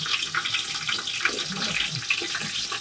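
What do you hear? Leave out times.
Cooking sounds.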